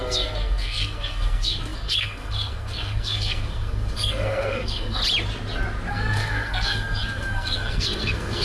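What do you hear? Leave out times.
Small birds chirping over and over in quick short notes.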